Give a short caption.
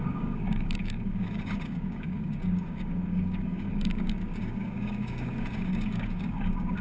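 1999 Mazda Miata's 1.8-litre four-cylinder engine running hard at full throttle around an autocross course, its note rising and falling with throttle and gear changes, heard from the open cockpit.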